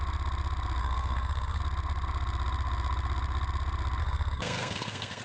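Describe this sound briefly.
ATV engines running steadily, with a heavy low rumble.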